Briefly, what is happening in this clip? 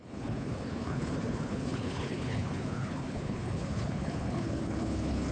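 Street traffic: motorcycle and car engines passing.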